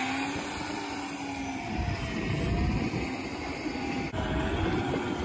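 Banax Kaigen 1000 electric reel winding a hooked fish up from deep water, its motor whine wavering in pitch as the load changes, over a steady hiss of wind and water.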